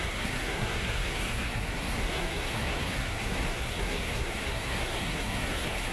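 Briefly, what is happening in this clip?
Dam spillway discharging floodwater after a typhoon: a loud, steady rushing of water crashing into the plunge pool amid spray.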